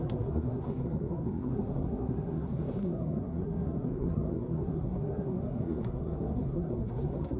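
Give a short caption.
Steady rumble and hum of a passenger train, heard inside the carriage by the doors.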